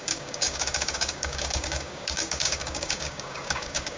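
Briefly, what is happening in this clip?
Computer keyboard typing.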